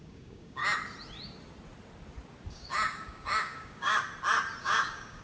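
Crow calling: one caw about half a second in, then after a pause a run of five quick caws about half a second apart.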